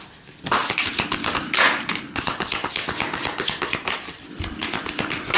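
A deck of Romance Angels oracle cards being shuffled by hand: a quick run of papery card flicks and slaps, with a few louder slaps among them.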